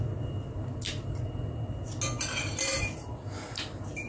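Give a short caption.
A metal spoon and fork clink and scrape against a glass bowl while noodles are scooped up: a string of short, sharp clinks.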